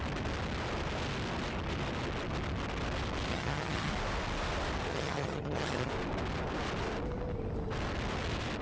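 Wind buffeting the phone's microphone: a loud, steady rumbling rush with no break.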